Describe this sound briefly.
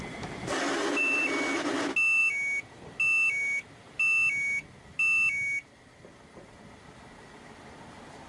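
Samsung top-loading washing machine.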